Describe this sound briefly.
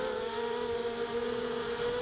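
Miniquad drone's Emax 2280kv brushless motors and 5030 propellers whining, the pitch wavering up and down with the throttle, heard from the onboard camera.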